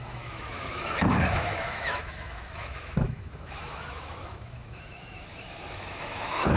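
Arrma Typhon RC buggy with a 2150kv brushless motor on 4S, its motor whine building as it speeds up, then a loud hit about a second in as it strikes the ramp. The whine falls away as the wheels spin down in the air, a sharp landing smack follows about three seconds in, and near the end it speeds up again to another loud hit.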